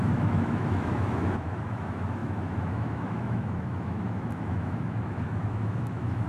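Steady rumble of road traffic from the bridge's road deck, with some wind noise. The level drops and the sound gets duller about a second in.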